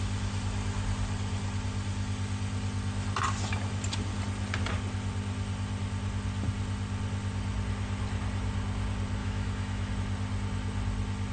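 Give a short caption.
A steady low electrical hum.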